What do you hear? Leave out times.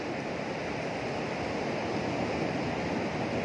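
Sea surf breaking along a flat sandy beach.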